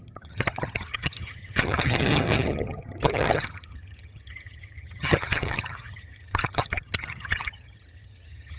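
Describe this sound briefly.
Sea water splashing and sloshing against a waterproof action camera held at the surface by a swimmer, muffled and gurgling while it is under water.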